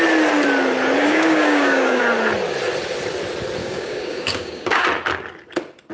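Nutribullet personal blender motor whirring, its pitch wavering and then winding down about two seconds in; the cauliflower isn't blending, and it does 'nothing'. Knocks and clicks as the cup is lifted off and shaken, then the motor starts again at the very end.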